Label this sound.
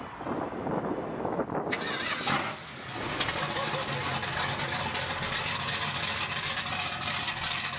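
truck engine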